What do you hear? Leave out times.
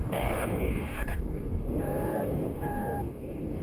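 Airflow rushing over the microphone of a camera on a paraglider in flight.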